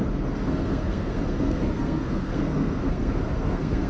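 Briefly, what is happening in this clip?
New York City subway car running at speed, heard from inside the car: a steady low rumble of wheels on rails and car body.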